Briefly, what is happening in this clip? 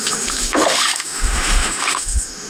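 Water sloshing and trickling with irregular knocks and bumps from handling, over a steady high chirring of night insects.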